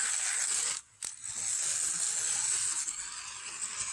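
Motorized toy Thomas the Tank Engine running along plastic track, its small motor and gears giving a steady whir. The sound cuts out for a moment about a second in and comes back after a click.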